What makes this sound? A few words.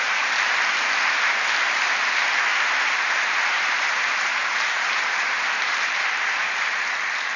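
applause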